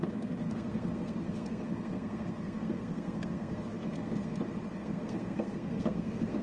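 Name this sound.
train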